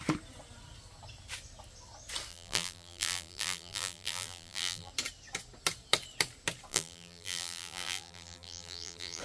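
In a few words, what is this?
trowel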